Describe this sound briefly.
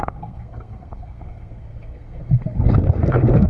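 Underwater scuba breathing through a regulator.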